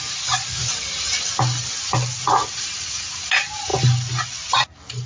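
Chopped tomatoes, onions and green chillies sizzling in hot oil in a frying pan while a metal spoon stirs them, clicking and scraping against the pan now and then. The sizzle cuts off suddenly about four and a half seconds in.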